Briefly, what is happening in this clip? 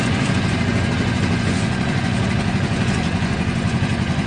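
An engine running steadily at low revs, with an even low hum that continues unbroken.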